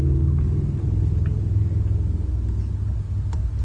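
Steady low rumbling hum, with a couple of faint clicks.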